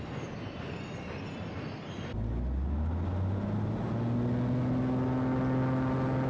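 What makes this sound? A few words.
diesel engine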